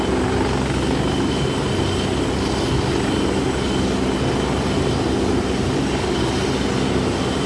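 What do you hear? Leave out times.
Helicopter at close range, its rotor and turbine engines running steadily, with a thin high whine held over the rotor noise.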